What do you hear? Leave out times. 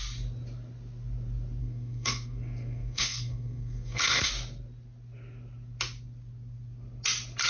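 Walther Q5 Match SF steel-frame pistol fitted with a Walther Dynamic Performance Trigger being dry-fired again and again, giving sharp metallic clicks as the trigger breaks and resets. There are well over a dozen clicks at irregular intervals, several in quick pairs or triplets.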